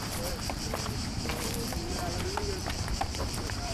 Corfu, Greece - Blind Soundwalk in Vidos Island
Record by: Alex and Eleni